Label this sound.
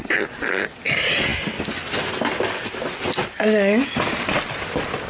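voice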